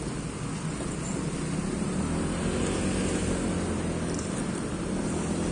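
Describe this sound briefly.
Honda PCX 160 scooter's single-cylinder engine running while riding in slow traffic.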